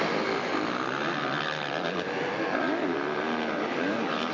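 Motocross bike engine heard from the rider's helmet camera, revving up and down as the bike is ridden along the track.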